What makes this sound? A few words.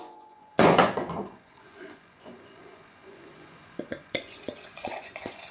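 beer pouring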